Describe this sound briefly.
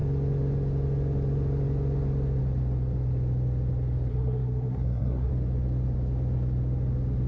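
Rotax 582 two-stroke engine of an X-Air microlight running as the aircraft taxis on grass. It is heard from the open cockpit behind the propeller.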